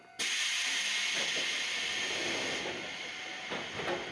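Sudden loud hiss of compressed air let out from an Iyo Railway 3000 series electric train's pneumatic system, starting just under half a second in and fading over about four seconds.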